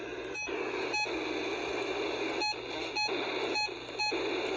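NOAA weather radio hissing with static on a channel that carries no broadcast, the station being off the air. About eight short key beeps sound as its buttons are pressed to step through the channels, and the hiss drops out briefly at each one.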